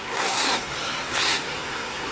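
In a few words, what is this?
noodle slurping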